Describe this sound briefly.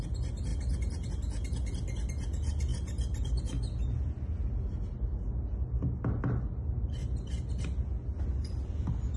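Large tailor's shears cutting through heavy coat cloth, a run of crisp snipping and crunching strokes in several spells with short pauses, over a steady low hum.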